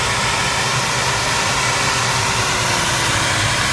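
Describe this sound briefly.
Steady rush of air around the canopy of an Arcus M glider in flight, with the variometer's continuous tone slowly rising and falling in pitch as the lift changes.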